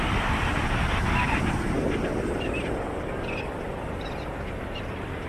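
Busy beach ambience: a steady wash of wind and surf with distant voices of beachgoers, and a few short high-pitched calls or cries in the second half.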